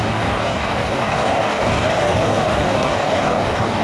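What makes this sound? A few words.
miniature train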